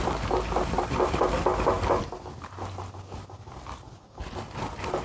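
Wire whisk beating a thick cornmeal-and-cheese cake batter in a bowl, in quick even strokes of about five a second. The strokes ease off in the middle and pick up again near the end.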